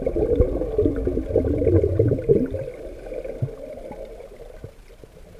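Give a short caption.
Water recorded underwater by the camera.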